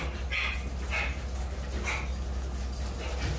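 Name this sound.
dog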